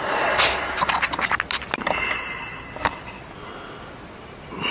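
Metal hand tools clinking against steel brake parts: a quick run of light clicks, then a few sharp clinks that ring briefly, and one more clink about a second later.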